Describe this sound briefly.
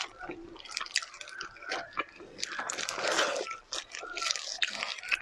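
Close-miked sounds of soft stewed meat being torn apart by plastic-gloved hands and chewed: a run of wet squishes, clicks and mouth smacks.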